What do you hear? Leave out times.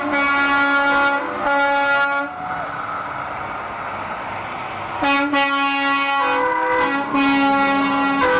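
Semi-truck air horns blowing loud multi-note chord blasts.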